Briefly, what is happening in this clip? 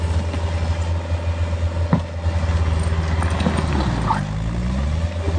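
Bobcat T140 compact track loader's diesel engine running steadily as the machine works.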